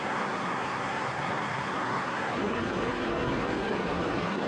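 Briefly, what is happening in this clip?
A small forest stream cascading over rocks: steady rushing and splashing water.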